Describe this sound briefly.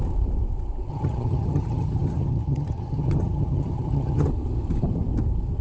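Wind buffeting the camera microphone: a steady, fluttering low rumble.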